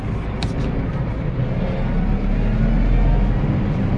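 Tractor engine running, heard from inside the cab as a steady low rumble that grows louder about halfway through.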